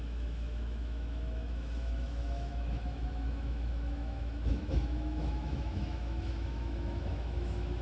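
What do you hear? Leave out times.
E257 series 2000 electric train with Mitsubishi IGBT VVVF inverter.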